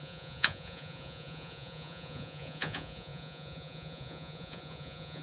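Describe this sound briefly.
Steady low hum of an old Hydrotherm gas-fired boiler running, its burner burning too much fuel with carbon monoxide near 4,000 ppm, broken by a few sharp clicks and knocks.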